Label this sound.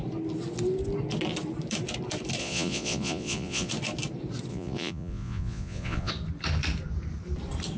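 ratchet wrench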